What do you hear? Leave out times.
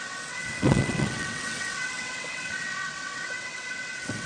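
Wind buffeting the microphone in gusts.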